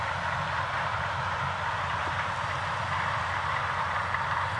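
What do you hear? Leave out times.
New Holland CX combine harvester with a Geringhoff corn header running under load while harvesting grain maize: a steady drone of engine and threshing machinery that holds an even level.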